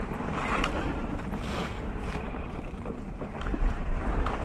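Mountain bike ridden along a dirt singletrack: tyres rolling over loose ground and the bike rattling, a steady rushing noise with scattered clicks and knocks.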